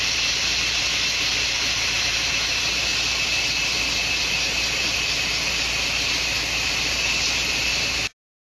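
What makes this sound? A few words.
hiss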